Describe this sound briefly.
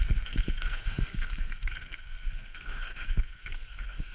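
Downhill mountain bike descending a muddy trail at speed: tyres running over wet dirt, with frequent knocks and rattles from the bike over bumps and wind rumbling on the camera microphone. It starts quietly.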